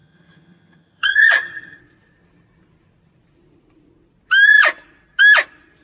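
Red muntjac (barking deer) barks, the kind used as a hunting lure call: three short, sharp calls, one about half a second in and two close together near the end.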